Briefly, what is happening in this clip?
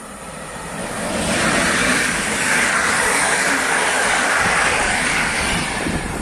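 PKP Intercity EP07 electric locomotive hauling a train of passenger coaches past at speed.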